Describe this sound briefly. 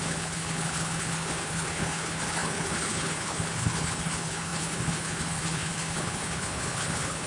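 Sawmill band-saw headrig and its log-carriage machinery running, a steady hum and hiss.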